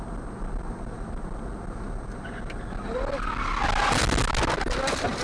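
Dashcam car crashing off the road: road noise rises into skidding, then a loud burst of clattering and banging from the impact and flying dirt about four seconds in, lasting a second or two.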